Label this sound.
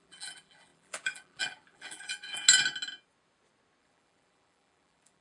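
metal tools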